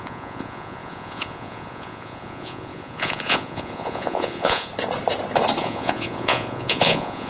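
Hands handling a cardboard phone box and its contents: quiet at first, then about two and a half seconds in, rustling and scattered light clicks and taps as items are lifted out, with two sharper clicks.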